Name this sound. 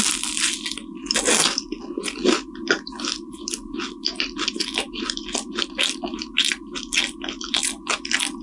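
eating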